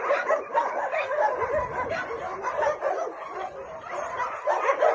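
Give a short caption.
A chorus of many shelter dogs barking at once, the calls overlapping without a break.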